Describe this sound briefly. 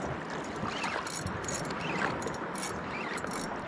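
Spinning reel being wound and clicking under load while fighting a hooked giant trevally on a hard-bent rod.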